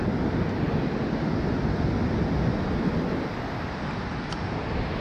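Ocean surf breaking and washing up a sandy beach, mixed with wind buffeting the microphone.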